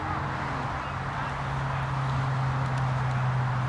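A steady low hum, like an engine running, over outdoor background noise.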